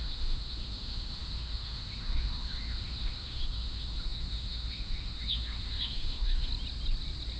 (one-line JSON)
{"title": "玉長公路, Fuli Township - Birds singing", "date": "2014-10-09 07:10:00", "description": "Birds singing, In the side of the road, Sound of insects, Traffic Sound", "latitude": "23.27", "longitude": "121.35", "altitude": "265", "timezone": "Asia/Taipei"}